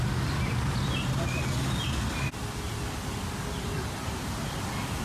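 Outdoor park ambience: a steady low background rumble with a few short, high bird chirps in the first half. The background changes abruptly about two seconds in, at an edit.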